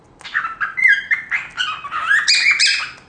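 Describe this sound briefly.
Cockatiels chattering and warbling.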